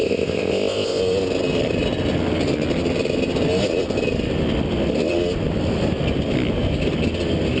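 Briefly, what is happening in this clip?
Motocross bike engine heard from on board, revving up and falling back again and again as the rider opens and closes the throttle through the corners and straights of a dirt track.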